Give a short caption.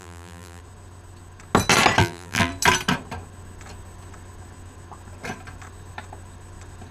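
Kitchen clatter from a sauce bottle and a metal measuring spoon being handled and set down on the counter beside a mixing bowl.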